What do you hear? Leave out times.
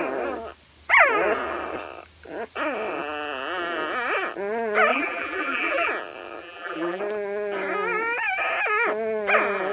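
A litter of six-day-old puppies whimpering and squealing.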